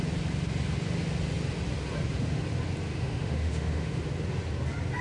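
Steady low rumble, like a motor or vehicle running nearby.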